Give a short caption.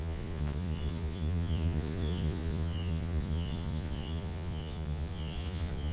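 A small bird chirping over and over.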